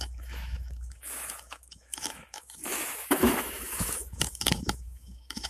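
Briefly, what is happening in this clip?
Irregular scraping, crunching and clicking as a rope is handled against a bridge guard rail while a homemade well bailer is lowered on it into the river.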